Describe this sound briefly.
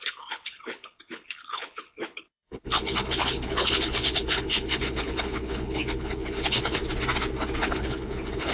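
Close-miked chewing and slurping of a big mouthful of chili-soaked enoki mushrooms wrapped in a napa cabbage leaf: a fast, uneven run of wet mouth clicks and smacks.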